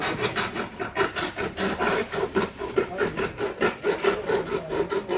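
Fast, even scraping strokes, about five a second.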